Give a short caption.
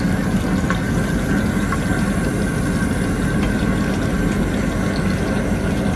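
Water running from an airplane lavatory tap into a pooled sink over a steady aircraft cabin drone.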